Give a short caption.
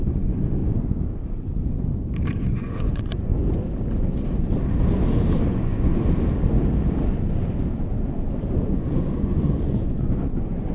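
Steady low wind noise buffeting the microphone of an action camera carried through the air on a tandem paraglider in flight.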